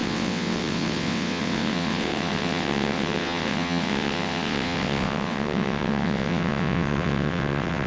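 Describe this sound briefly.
Nissan SR20VET turbocharged four-cylinder on its stock turbo making a wide-open-throttle pull on a chassis dyno.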